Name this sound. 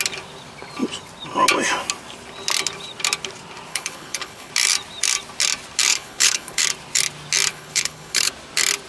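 ratchet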